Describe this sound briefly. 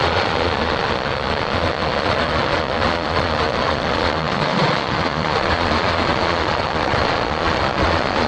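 Shallow stream flowing over a pebbly bed.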